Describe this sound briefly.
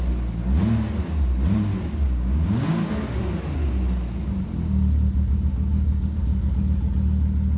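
2016 Ski-Doo Renegade X 1200 4-TEC snowmobile, its Rotax three-cylinder four-stroke engine idling through the stock exhaust.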